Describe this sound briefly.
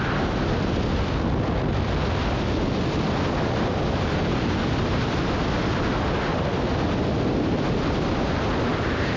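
Freefall wind rushing over a camera microphone: a loud, steady buffeting roar that does not let up.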